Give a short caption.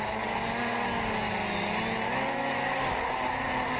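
DJI Phantom 2 quadcopter's brushless motors and 9-inch carbon-fibre propellers whining, heard from a camera mounted on the drone itself.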